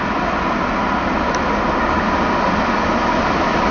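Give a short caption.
A ČSD class 754 'brejlovec' diesel locomotive hauling a passenger train draws into the station, growing louder as it approaches.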